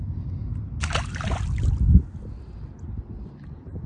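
Pond water splashing and sloshing as a large black crappie is lowered into the shallows and released: a burst of splashing about a second in, lasting about a second and ending in a heavy thump.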